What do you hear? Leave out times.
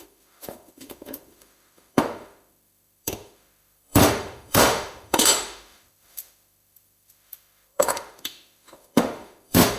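Scrap metal clanking.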